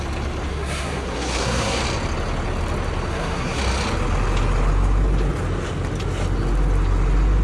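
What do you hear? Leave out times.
Diesel dump truck engine running under load as the truck works the chip spreader.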